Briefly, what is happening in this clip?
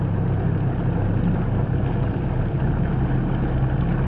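Small radio-controlled model boat's brushless motor running as it speeds across the water. For most of the stretch the sound is muffled under a low rumble.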